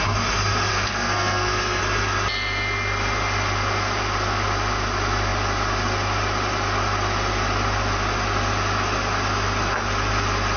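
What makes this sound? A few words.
table saw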